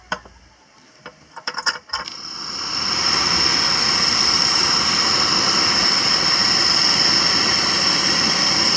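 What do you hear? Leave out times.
A few scattered metal clinks and knocks.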